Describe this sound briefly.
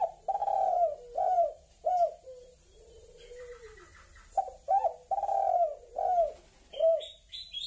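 Spotted dove cooing in repeated phrases of several quick coos, with pauses between phrases.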